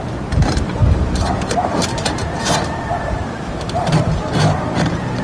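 Scattered clicks and light knocks of hands working the clamp and mount of a motor on a folding boat's transom, with faint bird calls in the background.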